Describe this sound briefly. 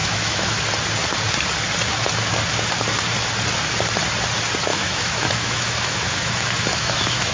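Rain pattering on leaf litter and foliage: a steady hiss with many small, irregular taps.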